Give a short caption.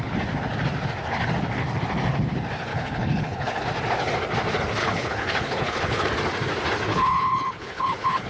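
LNER A3 Pacific steam locomotive 4472 Flying Scotsman passing close under steam: rapid three-cylinder exhaust beats over the rumble and clatter of the engine and its coaches.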